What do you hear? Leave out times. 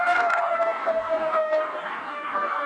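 Emergency-vehicle siren sounding one steady tone that slides slowly down in pitch, over street noise.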